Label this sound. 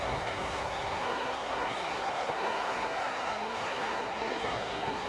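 freight train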